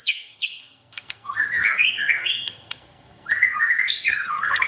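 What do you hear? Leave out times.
White-rumped shama (murai batu) singing.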